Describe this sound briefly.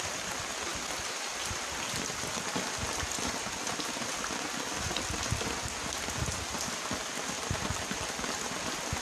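Steady rain falling, with many small drops striking the leaves of a spiky garden plant.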